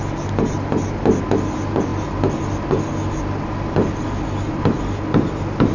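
A pen writing on a board: faint short taps and scrapes, about two a second, as the words are lettered out, over a faint steady hum.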